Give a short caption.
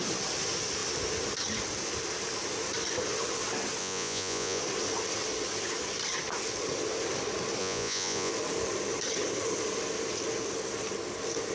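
Stir-frying in an aluminium wok.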